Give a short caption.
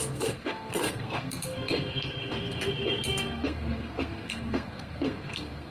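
Eating brown-rice vermicelli noodles: several bursts of slurping noodles with chewing in between, and light clicks of metal chopsticks.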